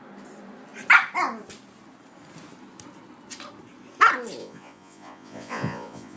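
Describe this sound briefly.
Dogs at play, a pit bull and a King Charles spaniel.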